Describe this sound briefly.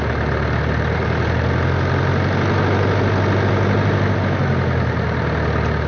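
A Cessna 140's air-cooled flat-four engine running steadily at low power, like a slow idle.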